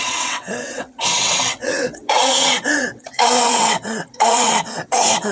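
A man's loud, rough, wordless vocalising in a string of about eight short bursts with brief gaps between them.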